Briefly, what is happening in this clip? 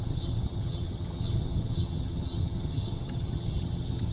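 Steady outdoor insect chorus, high and fast-pulsing, over faint scattered ticks of a lock pick working the pins of a Paclock camlock cylinder.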